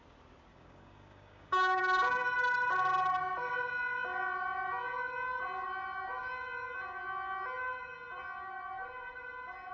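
Dutch police car's two-tone siren, starting abruptly about one and a half seconds in and alternating between a high and a low pitch about every two-thirds of a second. It fades gradually as the car drives away.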